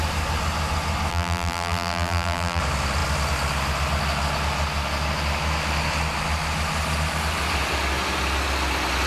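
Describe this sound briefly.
Classic John Deere 55-series tractors' six-cylinder diesel engines working steadily under load while pulling ploughs, their engine notes shifting slightly as the tractors move past.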